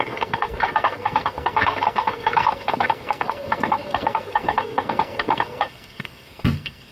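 Quick, hard clacking footsteps of several people walking together on a paved path, stopping about five and a half seconds in, followed by two heavy thumps.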